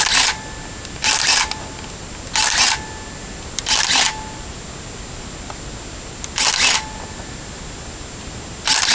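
Minolta Maxxum 400si film SLR body firing its shutter six times. Each release is a short clack of mirror and shutter with the built-in motor winding on, lasting about a third of a second, and the releases come one to two and a half seconds apart.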